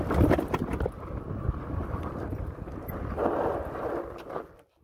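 Fat-tyre electric bike riding over rough, sandy desert ground: wind buffeting the microphone, with knocks and rattles from the tyres and frame. The noise drops away suddenly about four and a half seconds in.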